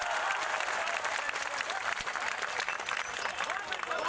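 A crowd applauding: many hands clapping in a dense, even patter, with a few voices mixed in.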